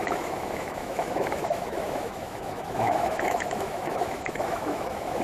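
A steady wash of water noise with a few faint clicks and knocks scattered through it.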